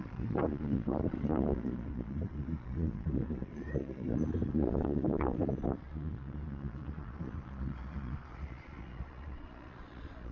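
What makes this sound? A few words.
wind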